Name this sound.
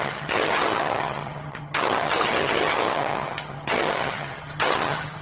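pistol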